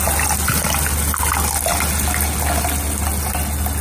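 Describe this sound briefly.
Water poured from a steel bowl into a pot of thin yogurt and flour mixture, a steady pour with small splashes.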